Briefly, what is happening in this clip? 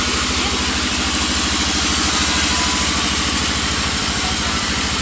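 Sawmill band saw ripping lengthwise through an albasia log, its driving engine running with an even, fast pulse and the blade hissing steadily through the wood.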